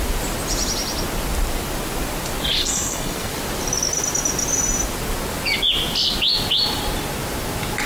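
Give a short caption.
Small birds calling in a birch wood: short chirps and quick downward-sweeping notes, some in groups of three or four, scattered through.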